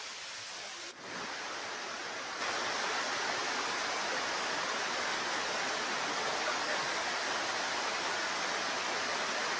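Waterfall rushing over rock: a steady hiss of falling water that dips briefly just after a second in, then steps louder and holds.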